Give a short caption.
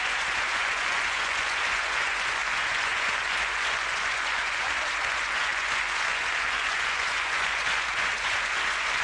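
Theatre audience applauding steadily, a dense even clapping without pause.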